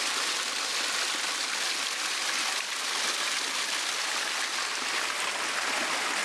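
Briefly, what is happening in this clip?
Small waterfall spilling over boulders and splashing into a shallow rocky pool, a steady rush of falling water.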